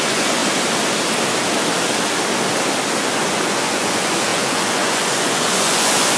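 Fast mountain river rushing over rocks: a steady, full rush of whitewater that turns a little hissier near the end.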